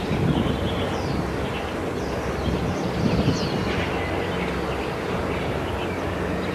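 Harbour background noise: a steady low engine hum with a few short, high bird chirps in the first half.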